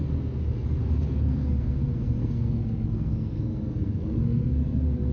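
City bus running in traffic, heard from inside the passenger cabin: a steady low engine drone and road rumble.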